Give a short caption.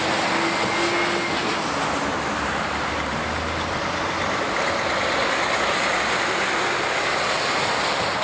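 Heavy lorries' diesel engines passing on a busy road, with tyre and traffic noise throughout.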